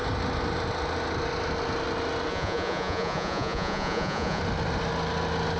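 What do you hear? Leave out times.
Ventrac 4500Y compact tractor's engine running steadily while it pushes snow with a front blade.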